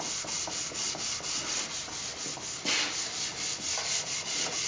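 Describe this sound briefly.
Jet jointer knife clamped in a sharpening jig being rubbed back and forth on wet 3M micron-graded abrasive film on granite: a steady, rhythmic scraping.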